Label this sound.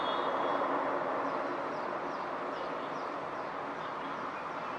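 jet engine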